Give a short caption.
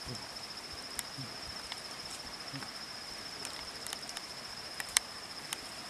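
An insect trilling steadily on one high pitch, with faint scattered ticks and a few short, soft low sounds.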